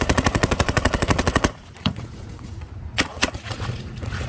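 Paintball marker firing a rapid string of shots, about fifteen a second for roughly two seconds, then stopping. A few single shots follow, the clearest two close together in the middle.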